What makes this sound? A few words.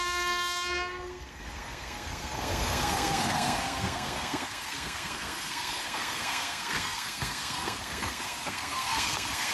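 train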